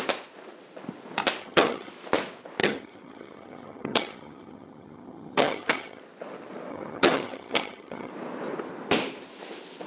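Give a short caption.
Fireworks going off: many sharp bangs of aerial bursts at irregular intervals, over a continuous rumble of more fireworks further off.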